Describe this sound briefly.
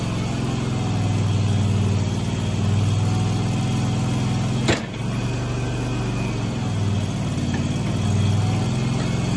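Wood-Mizer band sawmill's engine running steadily.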